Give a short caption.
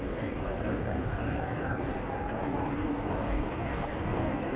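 Munich U-Bahn train pulling out of an underground station, its electric traction motors whining upward in pitch as it accelerates over a steady rumble of wheels on rail.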